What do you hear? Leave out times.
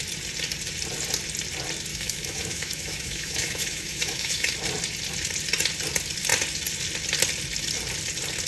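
Steady rain pattering on window glass: a constant hiss dotted with many small drop ticks.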